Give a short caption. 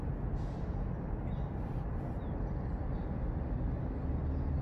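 A hummingbird giving a few faint, short high chirps over a steady low rumble.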